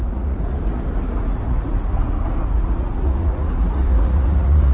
Walking down Madero street.
From Zaragoza street to Donato Guerra street.
I made this recording on march 29th, 2022, at 6:00 p.m.
I used a Tascam DR-05X with its built-in microphones and a Tascam WS-11 windshield.
Original Recording:
Type: Stereo
Esta grabación la hice el 29 de marzo de 2022 a las 18:00 horas.
Guanajuato, México, 29 March 2022